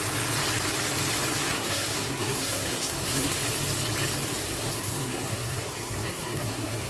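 Tomato-and-spice gravy simmering and sizzling steadily in a non-stick pan as whisked yogurt is stirred into it, over a low steady hum.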